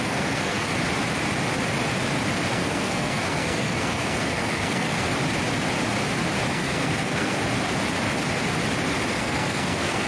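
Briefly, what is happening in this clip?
Steady, loud roar of Sakaika Falls on the Ekereku River, a powerful waterfall heard close up at its brink: a constant rush of falling water with no letup.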